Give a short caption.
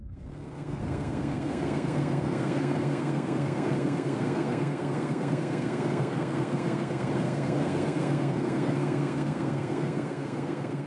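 Motorboat underway at speed: a steady outboard engine drone over rushing water and wind noise.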